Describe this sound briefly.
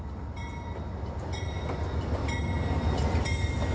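Amtrak passenger train passing slowly and close by.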